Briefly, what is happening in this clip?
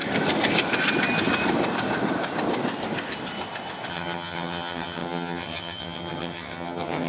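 WDM-3D ALCO diesel-electric locomotive working hard under power, its engine chugging and throwing dark exhaust smoke, with the wheels of the train clacking over rail joints as it passes.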